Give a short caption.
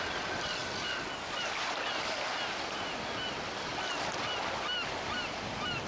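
Wind and small waves lapping at a sandy shore.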